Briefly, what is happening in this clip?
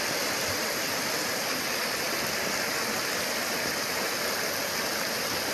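Muddy floodwater rushing in a strong current over a submerged road: a steady, unbroken sound of flowing water.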